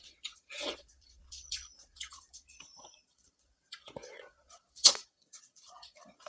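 Close-up, wet chewing and lip smacking of a mouthful of rice and chicken eaten by hand, in short irregular strokes. A brief lull comes a little before three and a half seconds in, and one sharp smack, the loudest sound, comes just after four and a half seconds in.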